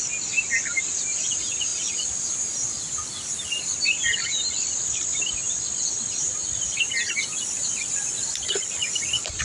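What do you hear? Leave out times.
Outdoor ambience.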